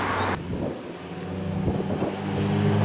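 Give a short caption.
Several sports cars accelerating away one after another, each engine revving up as it pulls away.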